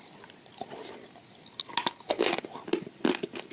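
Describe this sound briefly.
A person chewing and crunching cookies close-miked, with many irregular crisp crunches and bites.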